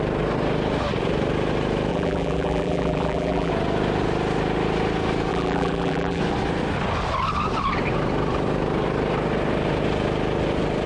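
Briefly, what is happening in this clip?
Go-kart engine running hard on a lap.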